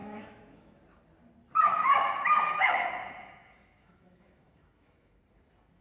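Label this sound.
dog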